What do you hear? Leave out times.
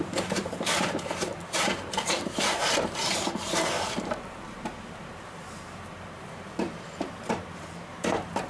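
Peeled potato pushed back and forth in its holder across a plastic mandoline slicer's blade: a run of short rasping strokes.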